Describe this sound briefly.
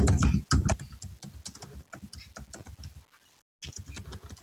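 Computer keyboard typing.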